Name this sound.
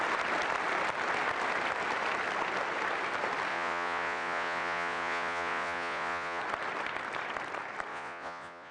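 applause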